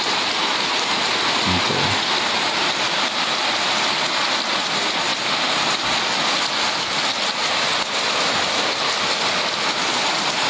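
Heavy rain pouring steadily onto a corrugated metal roof and muddy ground, with water streaming off the roof edge.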